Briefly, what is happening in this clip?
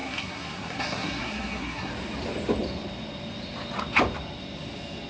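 Sliding doors of an SMRT C151 train closing.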